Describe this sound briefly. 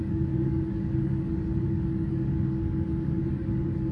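Cabin noise of a Boeing 787-8 taxiing, its GE GEnx engines at idle: a steady low hum with a held drone tone and no change in power.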